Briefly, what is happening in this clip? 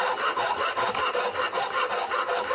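Flat metal file rasping in quick back-and-forth strokes on the steel dog of a Wolf Creek No. 3 foothold trap, cutting the night-latch notch and clearing paint out of its grooves.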